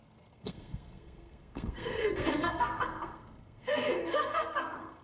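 Laughter in two bursts of about a second each, high in pitch, coming after a single sharp click just under a second in.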